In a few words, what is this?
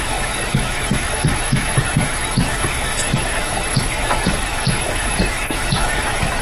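stylus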